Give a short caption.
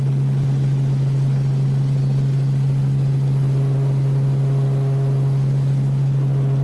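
Light helicopter in flight heard from inside the cabin: the engine and rotor drone as one loud, steady low hum that stays constant throughout.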